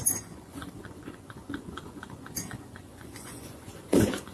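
Handling noise from titration glassware: a short clatter of clicks at the start, a few faint ticks, and one sharp knock about four seconds in, with near silence between.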